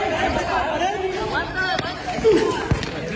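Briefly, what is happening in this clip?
Players and spectators shouting and calling over each other during a football game, with a few sharp knocks of the ball being kicked on concrete.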